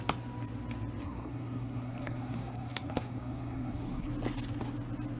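Scissors snipping double-sided foam tape and hands handling the tape on a paper card panel: a few faint, scattered clicks and snips.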